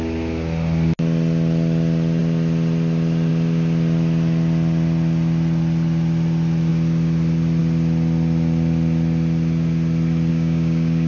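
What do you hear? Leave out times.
Steady drone of a small propeller plane's engines heard from inside the cabin in cruise, with a slow wavering in the tone.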